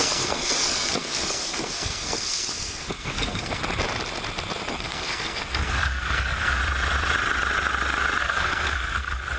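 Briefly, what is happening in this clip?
Storm wind and sea noise, with wind buffeting the microphone.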